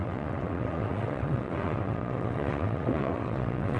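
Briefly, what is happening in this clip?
A train going by.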